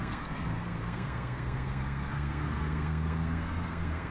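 Low, steady hum of a vehicle engine running, which drops away near the end.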